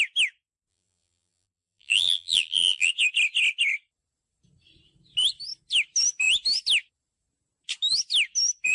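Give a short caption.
Oriental magpie-robin singing.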